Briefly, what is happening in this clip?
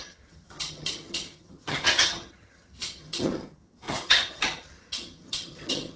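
Hand-pumped chain come-along ratcheting under load as it drags a heavy lathe: a run of sharp metal ratchet clicks.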